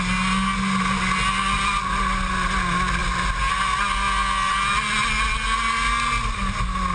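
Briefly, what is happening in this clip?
KZ2 shifter kart's 125cc two-stroke engine at racing speed, heard from on board, its pitch rising and falling again and again as the kart goes through the lap.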